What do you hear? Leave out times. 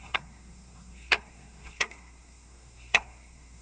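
Switches on a radio-studio mixing console being clicked on: five sharp clicks at uneven intervals, with a few fainter ones, over a low steady hum.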